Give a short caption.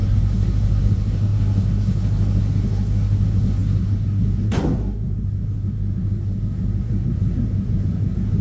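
LS V8 idling steadily through shorty headers, 3-inch stainless exhaust and two Flowmaster Super 44 mufflers, after a cold start.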